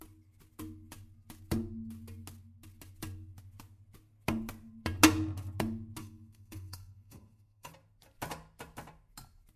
Sound effects > Objects / House appliances
paint brush drum beat foley-002
wiping, brush, soft, shop, brushing, surface, paint